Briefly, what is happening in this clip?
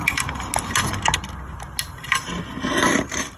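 Small clicks, taps and scraping of hands handling a cable connector and plastic parts at the circuit board of a variable-speed pool pump's drive, as the inverter cable is plugged back in; a few sharper ticks stand out at irregular intervals.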